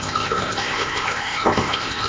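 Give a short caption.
Bonda batter balls deep-frying in hot oil in a kadai: a steady, fairly faint sizzle and crackle, with a few light clicks from a slotted spoon.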